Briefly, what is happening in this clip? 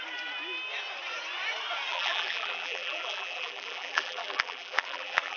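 Spectators shouting and cheering on swimmers in a relay race, several raised voices overlapping.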